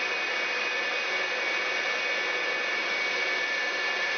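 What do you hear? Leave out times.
F-4EJ Phantom II's twin J79 turbojets idling on the ground: a steady high-pitched whine over a constant rush of jet noise, unchanging throughout.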